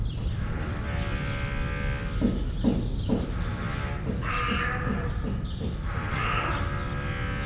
Berlin Bürknerstr., backyard window - crow vs. drillhammer
got curious about an unusual sound of a dun crow, it was seemingly trying to imitate or answer to a drill hammer in the neighbourhood. fail in the end...
(Sony PCM D50, Primo EM172)